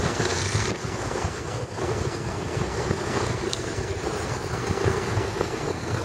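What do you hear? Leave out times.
Flitzer biplane's engine and propeller running steadily at taxi power, a low even drone with small swells in level.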